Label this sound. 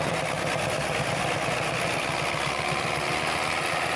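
tractor engine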